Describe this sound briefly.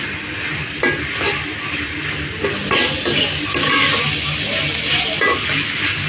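Chopped onions frying in hot oil in a metal pan, sizzling steadily.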